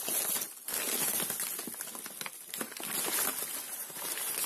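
Wrapping paper rustling and crinkling unevenly, with small crackles, as paper-wrapped orchid plants are handled.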